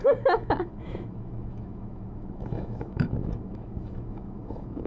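Noodles being chewed close to the microphone, quiet and wet. A short laugh sounds in the first second, and a brief click about three seconds in.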